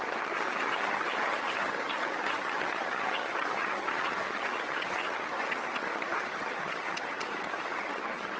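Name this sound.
applause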